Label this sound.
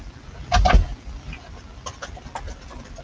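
handling noise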